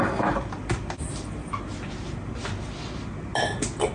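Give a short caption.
Kitchen clatter of containers being set down on a stone counter: a few hard knocks.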